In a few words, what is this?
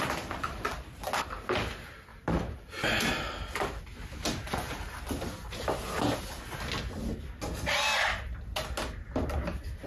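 power tool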